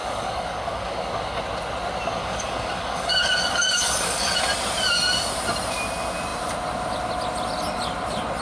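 A slow-moving train of Rheingold passenger coaches behind a diesel locomotive, rolling steadily, with the wheels squealing a few times in the middle. The sound grows louder near the end as the locomotive comes closer.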